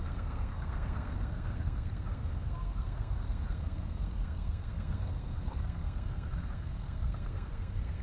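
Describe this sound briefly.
A steady high insect trill carries on over a low, even rumble of outdoor background noise.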